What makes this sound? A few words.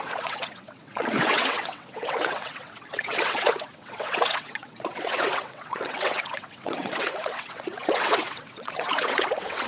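water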